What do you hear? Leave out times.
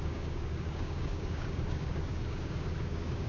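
Tata 3118 truck's diesel engine running steadily at road speed, heard inside the cab, with heavy rain and road spray on the cab.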